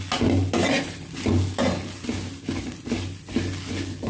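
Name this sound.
spatula stirring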